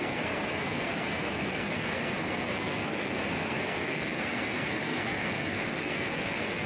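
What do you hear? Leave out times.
A waterfall's steady rush of falling water, loud and unchanging.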